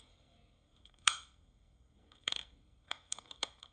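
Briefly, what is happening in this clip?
Handling of a Canon EOS M200 mirrorless camera and its cardboard box and packaging: a string of separate clicks, taps and crinkles.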